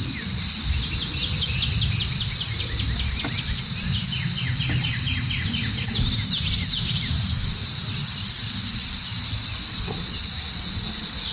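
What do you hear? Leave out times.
Nature ambience: a steady high-pitched insect drone, with repeated rapid trills and short high chirps from birds or insects over a low rumble.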